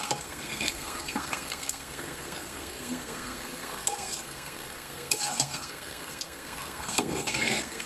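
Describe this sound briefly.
Pieces of duck meat frying in a metal wok.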